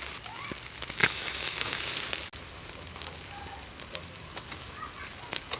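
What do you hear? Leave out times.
Whole catfish grilling on a wire rack over glowing charcoal.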